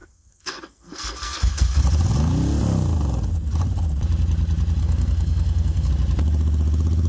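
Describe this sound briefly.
Moto Guzzi V-twin motorcycle being started: a few clicks.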